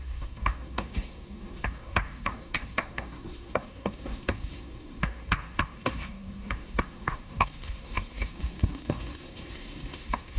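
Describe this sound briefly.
Fried rice with ham and vegetables sizzling in an oiled frying pan while it is stir-fried.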